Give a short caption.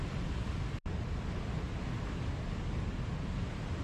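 Whitewater river rapids rushing, a steady dense roar of water.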